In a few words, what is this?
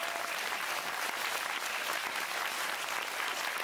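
audience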